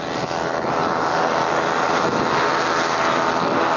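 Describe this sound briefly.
Christy 463 PC hovercraft running at speed: its engines and ducted thrust propeller make a steady, loud drone over the hiss of spray.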